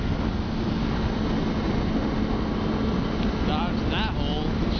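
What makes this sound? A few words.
motorcycle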